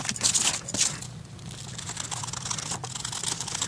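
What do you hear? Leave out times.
Printed paper templates being cut out by hand: an irregular run of crisp cutting and crinkling of printer paper.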